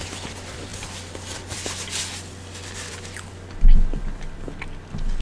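Close-miked chewing of a soft pickled quail egg: faint, wet mouth sounds and small clicks. A dull low thump about three and a half seconds in.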